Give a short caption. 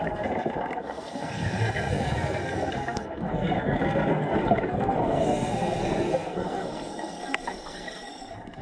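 Scuba diver breathing through a regulator underwater.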